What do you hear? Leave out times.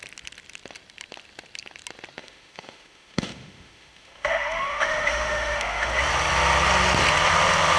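A few clicks and knocks.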